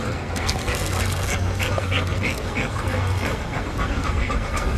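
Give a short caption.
Golden retrievers panting, quick and rhythmic, in the heat.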